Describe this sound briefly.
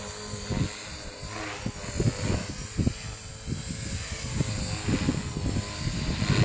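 An Align T-Rex 450 electric RC helicopter flies overhead, its rotor and motor whine rising and falling in pitch.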